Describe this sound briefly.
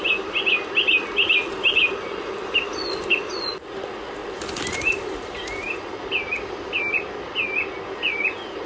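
Birds calling in short, quick hooked chirps, two runs of about five notes each.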